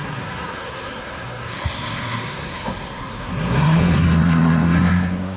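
Car engine running at idle, then revving up sharply about four seconds in, holding a louder, higher pitch and fading out near the end.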